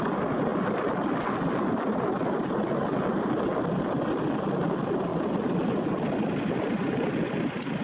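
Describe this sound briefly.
Diesel engine of a stationary USP 5000 RT ballast regulator running steadily.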